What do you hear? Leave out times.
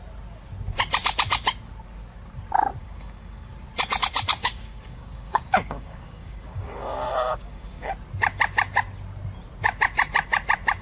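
Calls of the common moorhen (trích ré).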